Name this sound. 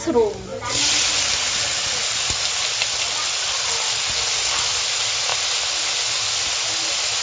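frying food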